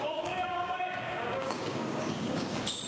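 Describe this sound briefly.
Game sound of indoor basketball: a ball bouncing on the court floor amid indistinct, echoing players' voices in a large gym.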